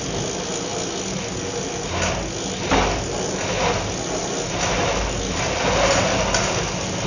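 Home-built electric bike's chain drive turning: chain and sprockets running with a ratcheting, clicking mechanical sound, and a steady hum joining about six seconds in.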